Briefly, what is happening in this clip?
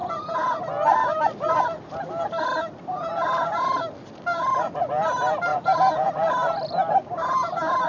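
Canada geese honking and clucking in quick, overlapping calls as a flock comes in over the decoys.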